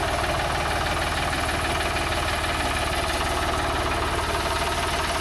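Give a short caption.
A few light knocks in near quiet.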